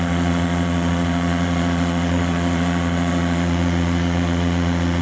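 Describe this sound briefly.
Kubota BX24's small three-cylinder diesel engine running steadily at a constant speed.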